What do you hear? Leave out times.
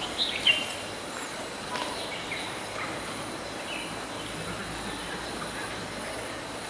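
Forest ambience: birds chirping and twittering.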